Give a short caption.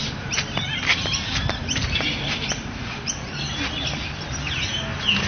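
Outdoor birds chirping: short, quick calls at intervals over a faint background hum.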